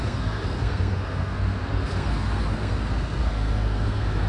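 Steady outdoor street ambience: a continuous low rumble with a hiss over it.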